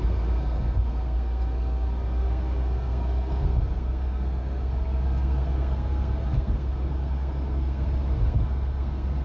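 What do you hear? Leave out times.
Alfa Romeo 75 driving, heard from inside the cabin: a steady low engine and road rumble with a faint engine whine that drifts gently up and down. A single brief knock sounds late on.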